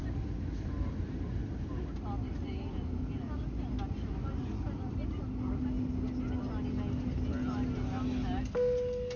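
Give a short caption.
Airliner cabin at arrival: a steady engine hum and cabin rumble.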